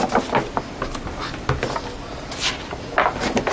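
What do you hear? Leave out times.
Paper pages of a large hardbound book being turned by hand.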